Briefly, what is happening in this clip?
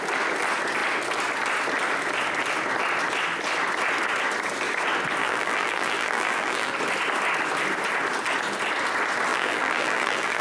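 Sustained applause from a group of people clapping their hands, steady and unbroken.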